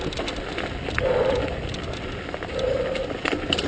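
Mountain bike rolling over a dirt and rock trail: tyre crunch on the ground with scattered small knocks and rattles from the bike over the rough surface.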